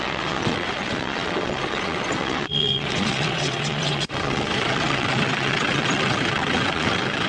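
Old jeep's engine running as it climbs a rough off-road track, with heavy noise over it from the drive. There is a brief dropout about four seconds in.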